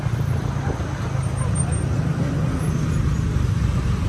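Busy city road traffic heard from a moving motor scooter: a steady, loud low rumble of engines and road noise.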